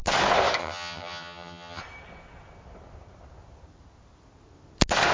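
Two rifle shots from an AR-15 with a 24-inch .223 Wylde barrel, about five seconds apart, each with a rolling echo that dies away over about a second. About 1.8 seconds after the first shot comes a faint short ring: the bullet striking the steel target 455 yards downrange.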